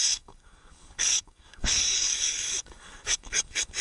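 A person's shushing hisses: a short one, one about a second long, then a quick run of short 'shh's near the end, a handler's calming call to a herding sheepdog.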